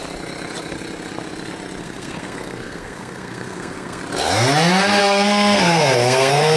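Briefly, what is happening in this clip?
Two-stroke chainsaw cutting into an areca palm trunk at full throttle, its engine pitch repeatedly sagging and recovering as the chain bites.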